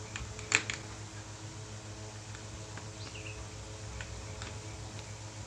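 A quick cluster of small clicks and taps about half a second in, then a few single ticks, from fitting a rubber flip-flop disc and its lock nut onto the spindle of a switched-off angle grinder by hand. A steady low hum runs underneath.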